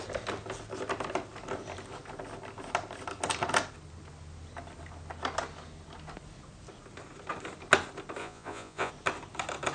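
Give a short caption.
Irregular light clicks and taps of a 1/4-inch nut driver working screws out of a refrigerator's plastic dispenser housing, with plastic parts and wiring being handled.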